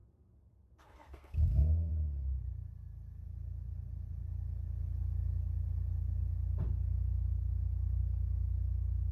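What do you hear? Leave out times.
Honda 3.0-litre V6 of an Acura 3.0 CL started for the first time through a newly fitted aftermarket catback exhaust.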